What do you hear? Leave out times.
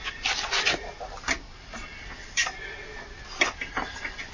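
Folding work table being unfolded and set up: scattered clicks, knocks and rattles from its legs and frame as they are pulled out and locked into place.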